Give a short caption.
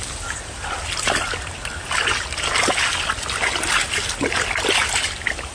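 Muddy water trickling into a ditch through a freshly cut mud bund, the flow just started.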